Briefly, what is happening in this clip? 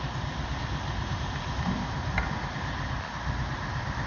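Lorry-mounted crane at work: the truck's diesel engine running steadily to drive the crane's hydraulics while it slowly lowers a suspended stone load. A steady whine sits over the low engine rumble, with a few faint knocks.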